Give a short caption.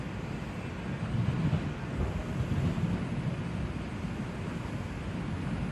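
Steady low rumble of an R142 subway car running along the track, heard from inside the car.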